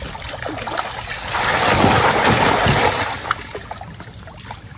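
Live wallago catfish tipped from a plastic crate into a net enclosure in a pond: a burst of splashing water about two to three seconds in, with lighter splashing and trickling before and after.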